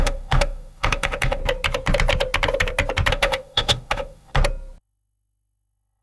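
Computer keyboard typing in quick runs of keystrokes with short pauses, stopping about four and a half seconds in.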